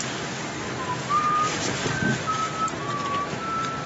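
A person whistling faintly: a slow, short tune of about six held notes, each a little higher or lower than the last, starting about a second in.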